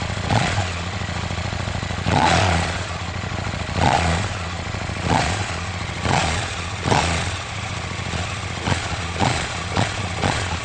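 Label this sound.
motorcycle engine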